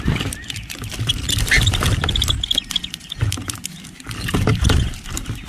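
Small songbirds feeding on a plastic platform feeder right at the microphone: irregular tapping and clicking of beaks and feet on seeds and tray, with dull thumps. A few faint high chirps come about halfway through.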